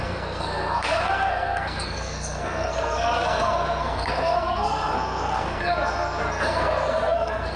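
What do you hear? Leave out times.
Live sound of an indoor basketball game: a basketball bouncing on the hardwood court, with scattered short calls and shouts from the players, echoing in the large hall.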